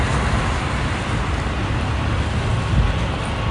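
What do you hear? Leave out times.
Road traffic on a wet city street: a steady noise of passing cars and other vehicles.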